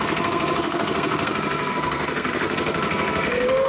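Single-cylinder Kubota diesel of a two-wheel walking tractor running steadily under load while it pulls a trailer: a fast, even chugging of its firing pulses.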